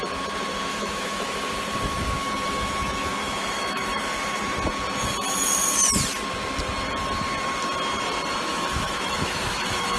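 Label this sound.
circular saw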